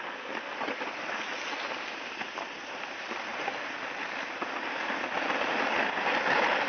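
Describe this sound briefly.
Skis sliding and scraping over packed snow: a steady, crackling hiss.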